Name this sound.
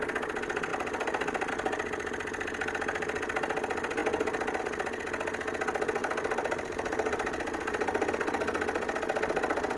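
scroll saw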